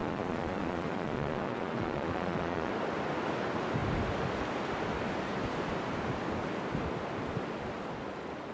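Steady rushing noise of sea surf, easing off slightly near the end as it starts to fade out.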